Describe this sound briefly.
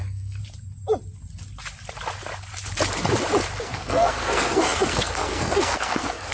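Splashing and sloshing in shallow muddy pond water.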